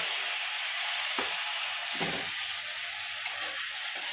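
Cubed potatoes sizzling in hot oil in a metal kadai, just after being added, the sizzle gradually easing. A few light knocks and short clicks sound over it.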